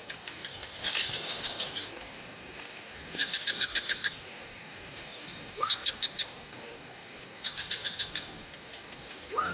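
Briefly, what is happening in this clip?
Swamp wildlife: a steady high insect buzz.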